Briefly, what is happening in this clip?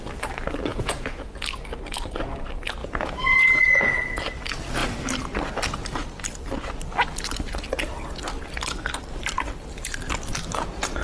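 Close-miked eating of whole shell-on marinated prawns: repeated biting, crunching of shell and wet chewing, in dense irregular clicks and crackles.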